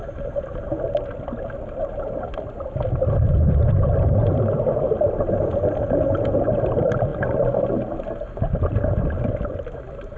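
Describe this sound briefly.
Scuba divers breathing through regulators, heard underwater.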